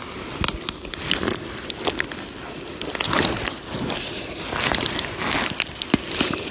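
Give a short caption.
Rubber boot working in deep, sticky mud: wet squelching with many irregular sharp pops and crackles as the mud shifts and sucks around the boot.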